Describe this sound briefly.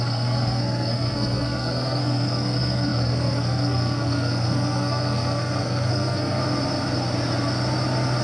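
Diesel engine of a loaded Mitsubishi Fuso truck labouring up a muddy dirt road.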